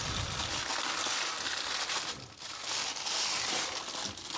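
Thin plastic bag crinkling as it is pulled open and handled, with a sharper crackle near the end.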